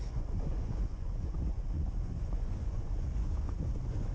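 Steady wind noise buffeting the microphone of a camera on a moving dog-pulled rig, a loud, dense low rumble.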